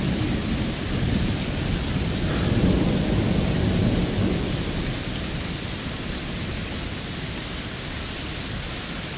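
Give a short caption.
Heavy rain pouring down steadily, with thunder rumbling over it.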